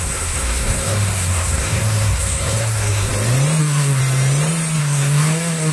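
Chevrolet Astra's four-cylinder engine being revved: it runs at a steady speed, then the revs rise about three seconds in and hold with small ups and downs. It runs quiet and smooth, with the pinging it was brought in for judged cured by new fuel injectors.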